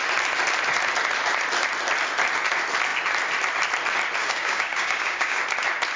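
Applause from a room of people standing and clapping, steady and loud, dying away near the end.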